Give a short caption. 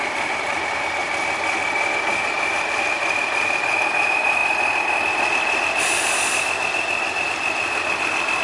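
Tatra 813 8x8 trial truck's diesel engine working under load.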